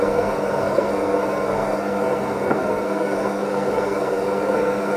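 SMEG stand mixer's motor running steadily at a slow speed, a constant hum, as it mixes carrot cake batter.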